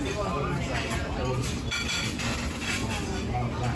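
A single sharp clink of tableware, metal cutlery against a ceramic plate or glass, with a brief ringing about two seconds in, over a low murmur of voices.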